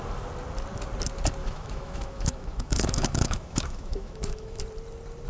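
Bird rental electric scooter being ridden over pavement: a thin motor whine that slowly rises in pitch as it speeds up, over steady road rumble and rattling clicks, with a burst of sharp rattles about two and a half seconds in.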